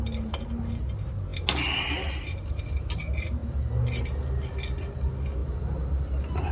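Scattered metallic clicks and clinks of hand tools and engine parts during a motorcycle engine teardown, with one sharper, ringing clink about one and a half seconds in.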